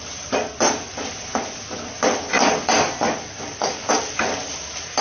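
A flat spatula scraping and knocking against a metal wok while turning a dry, crumbly fried lentil-and-sesame mixture, in repeated short strokes about three a second. The mixture is fried through.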